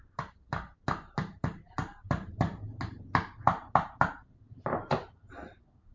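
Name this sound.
hammer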